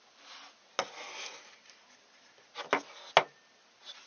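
Heavy all-metal Swingline stapler being handled and turned over: a sharp metal click about a second in followed by a short rattle, then two quick clicks and a louder single click near the end.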